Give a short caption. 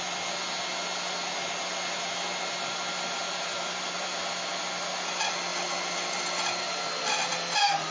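Homemade tool post grinder with a thin cutoff disc on a lathe, acting up in a way the owner suspects is the cutting wheel.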